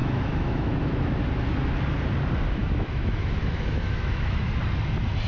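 Steady city street traffic noise, with a low wind rumble on the microphone.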